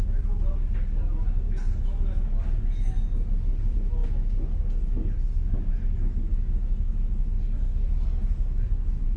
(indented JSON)
{
  "title": "Unnamed Road, United Kingdom - ferry ... cafeteria ...",
  "date": "2018-05-19 07:00:00",
  "description": "Kennecraig to Port Ellen ferry to Islay ... the cafeteria ... lavaliers mics clipped to baseball cap ...",
  "latitude": "55.81",
  "longitude": "-5.48",
  "altitude": "1",
  "timezone": "Europe/London"
}